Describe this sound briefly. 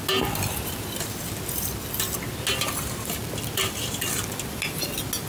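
A metal ladle clinking and scraping against a steel pot of boiling water as shrimp are stirred while being blanched. There are a handful of light, irregular knocks over a low steady background.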